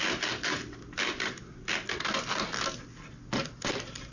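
Push-on rubber handlebar grip being twisted and shoved onto a bar wet with glass cleaner, rubbing and squeaking in short strokes a few times a second, with two sharp taps about three and a half seconds in.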